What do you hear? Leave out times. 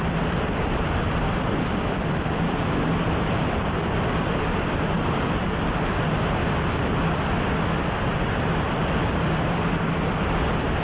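Steady rush of wind over a camera mounted outside a single-engine turboprop airplane in cruise, with the propeller's constant low drone underneath.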